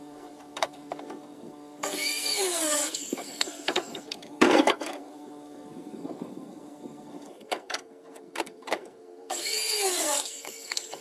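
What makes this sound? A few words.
power saw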